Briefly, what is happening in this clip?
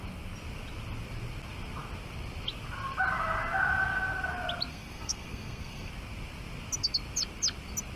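European goldfinches calling with scattered short, high twittering notes: a caged decoy goldfinch luring wild goldfinches to a trap cage.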